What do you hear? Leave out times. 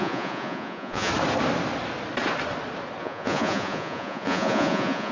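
Aerial fireworks display.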